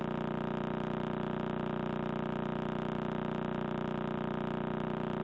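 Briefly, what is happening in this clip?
Crab Pulsar's radio pulses played as sound: a steady, rapid buzz.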